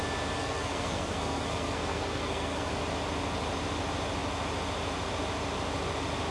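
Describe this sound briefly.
A Trenitalia Minuetto diesel multiple unit running slowly into the platform with a steady low engine hum that grows louder as it draws up close.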